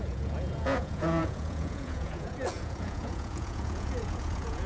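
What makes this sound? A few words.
car engine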